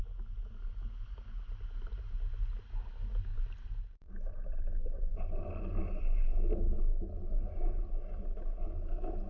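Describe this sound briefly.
Muffled water sloshing and rumbling heard through an underwater camera housing as a swimmer moves along a river, with a few sharp knocks against the housing.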